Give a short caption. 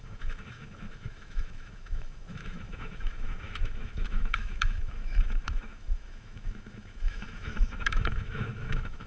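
Skate skis pushing off and gliding on groomed snow in a steady rhythm of swishing strides, with a few sharp clicks of ski-pole tips planting in the snow.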